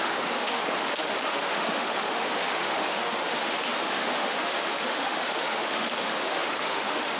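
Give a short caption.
Steady rain, an even hiss with scattered sharp ticks of individual drops striking a surface.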